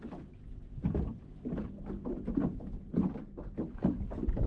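Water lapping and knocking irregularly against a small boat's hull, over a low wind rumble.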